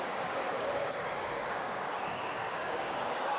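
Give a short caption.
Badminton play on a wooden court in a large, echoing sports hall: sharp clicks of racket strings striking shuttlecocks, brief squeaks of shoes on the floor, and voices in the background.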